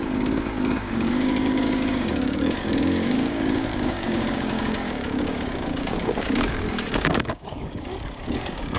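Sherco 125 dirt bike engine running under constantly changing throttle on a rough trail, its note rising and falling. About seven and a half seconds in, the engine sound drops away sharply for a moment and then comes back.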